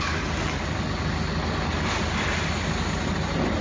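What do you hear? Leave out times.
Steady low drone of a heavy truck's diesel engine idling, with faint voices over it.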